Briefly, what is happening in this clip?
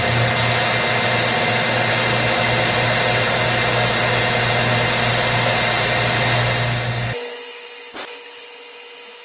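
Metal-turning lathe running and cutting a small metal part, a steady whirring hum with a hiss of cutting.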